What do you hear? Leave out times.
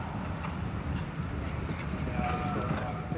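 A horse galloping on grass toward a cross-country fence, its hoofbeats under a steady outdoor rumble on the microphone.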